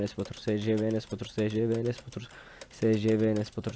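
Computer keyboard keys clicking as the same short line is typed over and over. Over it, a voice chants one short phrase in a flat, droning tone about once a second, with a short pause a little after the middle.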